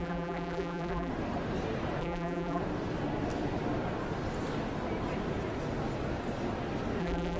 Hbf Bremen - main station hall ambience
Bremen Hauptbahnhof, main station, holiday evening ambience at the entry hall
(Sony PCM D50, Primo EM172)
Bremen, Germany, 1 May 2018